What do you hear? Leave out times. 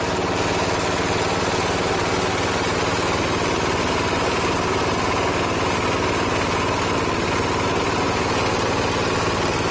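Small single-cylinder 7 hp diesel engine running steadily, belt-driving a hammer mill that is grinding dry animal manure. The engine and the mill's rotor make one continuous, unvarying mechanical din.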